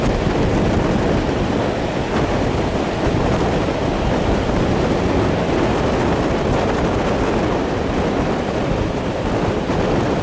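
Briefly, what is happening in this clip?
Wind rushing over the microphone and the steady rumble of a passenger train's coach rolling along the track, heard from an open window.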